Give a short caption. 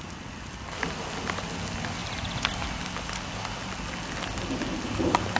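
Gusty storm wind rumbling on the microphone, with scattered raindrops tapping.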